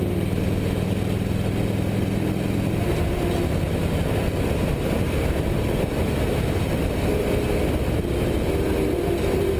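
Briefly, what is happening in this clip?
Harley-Davidson motorcycle's V-twin engine running steadily at cruising speed, with road noise from the moving bike.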